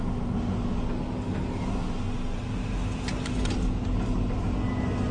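Engine and road noise heard inside the cab of a small rented goods truck as it drives along: a steady low rumble with a constant hum.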